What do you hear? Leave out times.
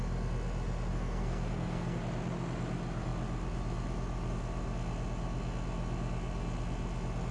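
A 2019 OxBox 14 SEER 3-ton straight-cool central air conditioner running: its scroll compressor hums steadily under the whoosh of the condenser fan.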